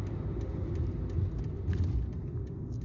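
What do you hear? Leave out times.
Cabin sound of a 2010 Toyota Yaris driving, its 1.5-litre four-cylinder engine with a DIY cold air intake giving a steady low drone over road noise.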